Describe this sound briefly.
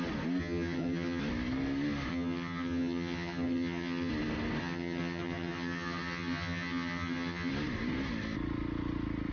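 Honda CRF250R four-stroke single-cylinder dirt bike engine being ridden hard, revving up and down with the throttle so its pitch rises and falls again and again.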